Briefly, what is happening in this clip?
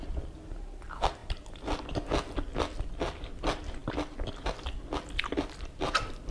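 Close-miked eating: crisp, repeated crunching and chewing of fried battered chive fritters (nakuppi bora) eaten by hand with rice, with a few louder bites along the way.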